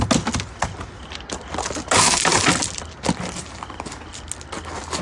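Footsteps crunching on loose gravel: a few scattered steps, with the loudest run of crunches about one and a half seconds in and another near the end.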